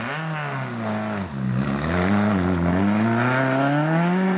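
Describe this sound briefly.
Rally cars at full effort, one after another: the engines rev hard and climb in pitch, drop back at each gear change and climb again, as each car accelerates past.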